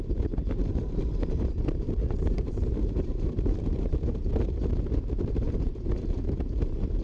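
Touring motorcycle cruising at highway speed: a steady, loud rumble of engine, tyre and wind noise, with wind buffeting the microphone.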